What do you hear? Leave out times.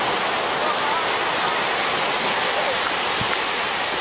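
Surf breaking on a sandy beach: a steady, even rush of waves in the shallows.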